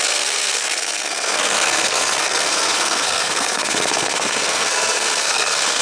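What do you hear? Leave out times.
Homemade wobbler (oscillating-cylinder) engine running fast on compressed air: a rapid, steady chatter of exhaust puffs over a continuous hiss of escaping air.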